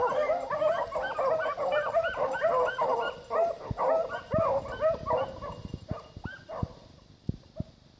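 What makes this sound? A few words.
beagle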